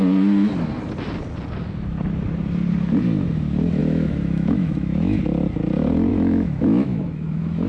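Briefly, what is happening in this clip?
Suzuki RM-Z250 dirt bike's four-stroke single-cylinder engine being ridden, its pitch rising and falling again and again as the throttle is opened and closed.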